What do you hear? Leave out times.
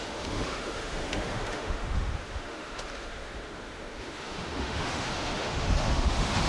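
Ocean surf breaking and washing up the beach, with wind buffeting the microphone.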